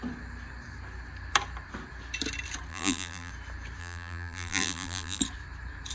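Small tools and metal bits being handled and put away among other items: scattered clicks, light knocks and a metallic rattle, over a steady low hum.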